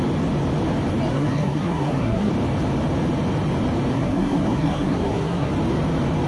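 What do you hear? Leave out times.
Steady low cabin noise of an airliner in flight, the engine and airflow noise heard from inside the passenger cabin, unchanging in level.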